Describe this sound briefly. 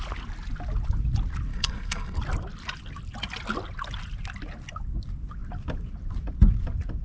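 Wind buffeting the microphone over a low, steady rumble, with small waves lapping against a fishing boat's hull.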